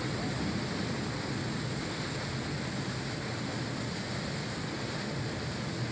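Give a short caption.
Muddy floodwater pouring out of an overflowing dam, churning in a steady, loud rush.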